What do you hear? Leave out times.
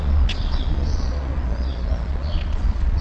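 Small birds chirping over and over, in short high arching notes, above a steady low rumble.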